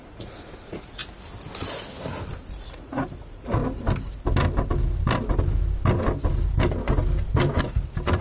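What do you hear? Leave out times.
Plastic cat flap clattering as it is pushed open and swings against its frame.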